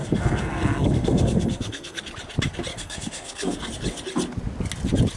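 Irregular rubbing and scraping close to the microphone, with scattered dull knocks.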